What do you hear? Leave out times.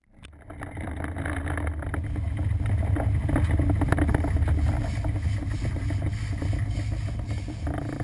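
Sportfishing boat's engines running steadily underway, a loud low drone mixed with the rushing hiss of water and wake.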